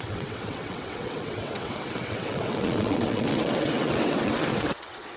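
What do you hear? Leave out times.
H0-scale model diesel locomotive and tank wagons rolling along the track: a rumble of wheels on rail with light clicks, growing louder as the train comes close.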